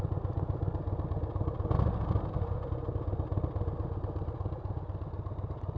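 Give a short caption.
Harley-Davidson Electra Glide's V-twin engine idling with a steady low rumble.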